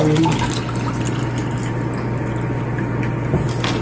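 Juice being poured from a blender jug into a drinking glass: a faint, steady liquid pour. A light tap comes near the end.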